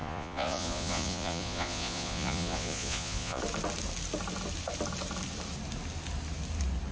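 Diced onion sizzling in hot olive oil in a paella pan; the sizzle starts suddenly about half a second in. A wooden spatula stirring it makes scattered scrapes and taps against the pan.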